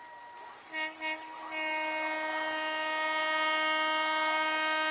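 Indian Railways electric locomotive air horn: two short blasts about half a second in, then one long, loud held blast.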